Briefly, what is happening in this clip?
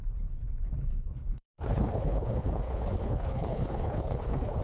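Car driving, a steady low road rumble.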